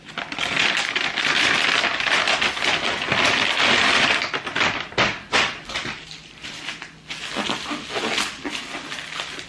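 Paper and plastic packaging rustling and crinkling as a wrapped parcel is pulled from a brown paper bag. This is followed by scattered sharper crackles as bubble wrap is handled and cut open.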